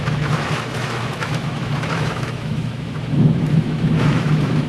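Heavy wind-driven rain and high wind in a severe thunderstorm: a loud, continuous rush that swells in gusts, loudest a little past halfway.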